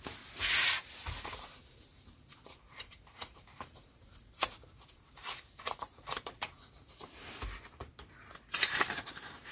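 Magazine pages being handled and turned: a soft paper swish about half a second in, then scattered light rustles and taps of paper.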